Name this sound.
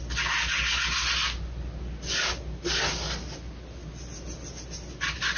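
hand rubbing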